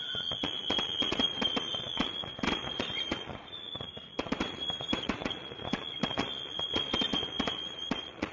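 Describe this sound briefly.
Fireworks fountains and comets firing in a dense run of sharp bangs and crackles over two steady high whistles.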